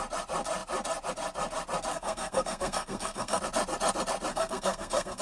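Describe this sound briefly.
Hand saw cutting through thin wooden poles.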